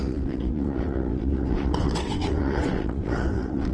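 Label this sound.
pepper mill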